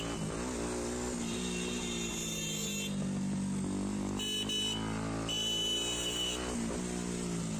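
Motorcycle engine running on the move, its pitch falling and rising several times as the throttle opens and closes. A high steady tone comes and goes three times.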